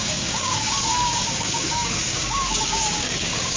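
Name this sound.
zebra dove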